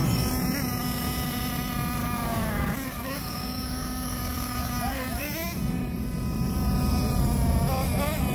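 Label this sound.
RC car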